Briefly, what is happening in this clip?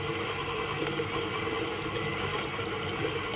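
Stand mixer motor running steadily while its flat beater creams butter and powdered sugar in a steel bowl.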